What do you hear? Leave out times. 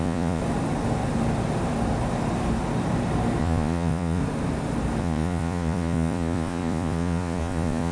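Lawnmower engine running steadily, a loud continuous drone that swells and eases slightly.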